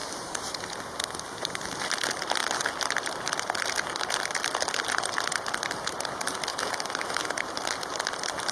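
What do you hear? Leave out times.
Heavy rain.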